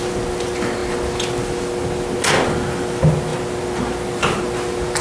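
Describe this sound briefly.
A few sharp clicks and knocks from handling things on a wooden lectern.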